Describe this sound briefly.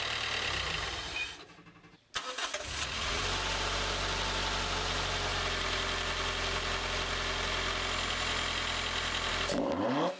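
Toyota 4A-GE 20-valve Blacktop 1.6-litre inline-four breathing through open 110 mm velocity stacks with no air filter. It falls back from a rev to a steady idle.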